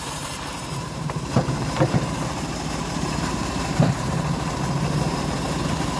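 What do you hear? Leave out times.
Homemade bandsaw mill running steadily while ripping teak timber lengthwise, the blade's sound changing during two stretches of the cut.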